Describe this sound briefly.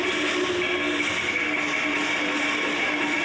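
Cantonese opera stage ensemble playing loudly and without a break: gongs and cymbals clashing continuously under long held high notes.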